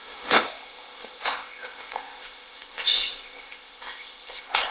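Gas welding on a car's steel floor pan: a few sharp metallic clicks and knocks, the loudest about half a second in, and a short hiss about three seconds in.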